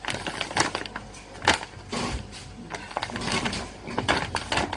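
Brown paper bag crinkling and rustling in irregular sharp crackles as a kitten paws and scrabbles at it.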